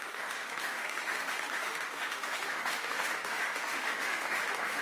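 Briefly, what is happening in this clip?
Audience applauding.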